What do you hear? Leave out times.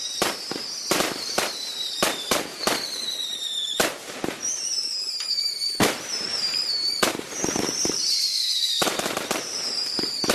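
Consumer display fireworks firing in quick succession.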